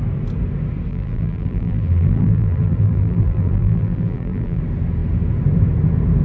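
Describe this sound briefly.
Hyundai Elantra GT Sport's 1.6-litre turbo four-cylinder through an aFe axle-back exhaust while driving: a steady low exhaust rumble.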